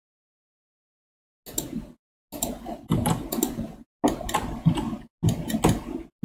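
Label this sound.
computer keyboard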